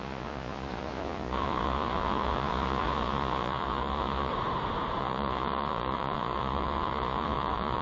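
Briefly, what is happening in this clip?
Steady rushing of fast, high river rapids.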